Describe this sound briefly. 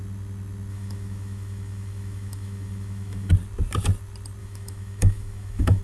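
Computer keyboard typing in short bursts.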